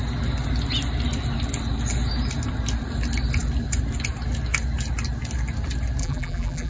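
A cat eating wet pâté cat food from a plate: a run of small, quick clicks and smacks of chewing and licking, over a low steady rumble.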